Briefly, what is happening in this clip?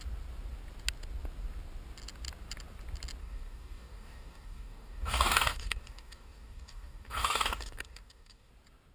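Steady low rumble of wind on an action camera's microphone outdoors.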